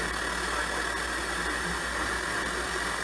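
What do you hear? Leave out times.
Steady static hiss with a low hum from a radio receiver, with no voice or alert tones.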